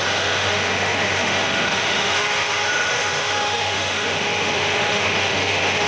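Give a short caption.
Rice combine harvester running, heard from its operator's seat: a steady engine drone with a strong low hum and an even machinery hiss that holds level throughout.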